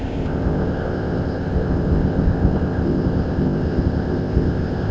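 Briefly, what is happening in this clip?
Ocean surf breaking and washing up a sandy beach, a steady rush of noise, with wind buffeting the microphone.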